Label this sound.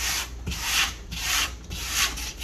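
grout float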